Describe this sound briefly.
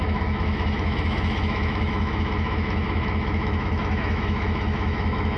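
Diesel-electric locomotive R123 idling with a regular throb.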